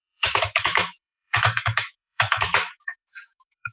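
Computer keyboard typing: three quick bursts of rapid keystrokes, then a few single key presses near the end.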